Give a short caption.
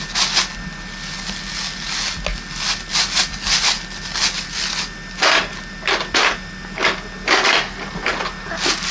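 Paper bag crinkling and rustling as a baby's hands crumple it, in short irregular bursts.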